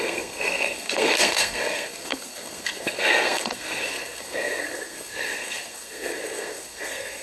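A person breathing hard close to the microphone, in a run of even breaths, with a few sharp clicks: the loudest a quick pair about a second in, and single clicks a second and two seconds later.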